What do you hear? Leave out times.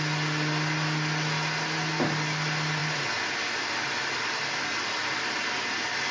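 Canister dust-extraction vacuum running steadily.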